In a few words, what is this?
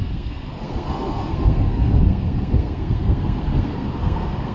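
ocean waves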